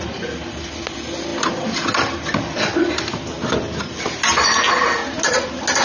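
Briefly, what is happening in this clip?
Scattered metallic clinks, taps and knocks from handling a brass gas torch head on a butane canister.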